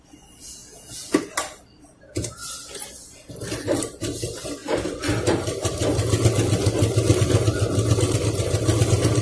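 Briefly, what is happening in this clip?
Domestic sewing machine stitching a seam through layered pouch fabric.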